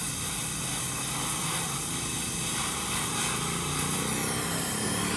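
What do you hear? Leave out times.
Gas welding torch flame hissing steadily while welding a steel exhaust pipe.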